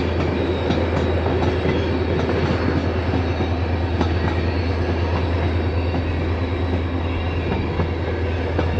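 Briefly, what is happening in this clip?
Diesel locomotive hauling a passenger train, its engine a steady low drone.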